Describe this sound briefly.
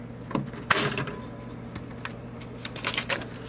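A thin flexible vinyl sound sheet (flexi-disc) being handled and set down on a turntable: scattered clicks and crinkles as the sheet flexes and taps.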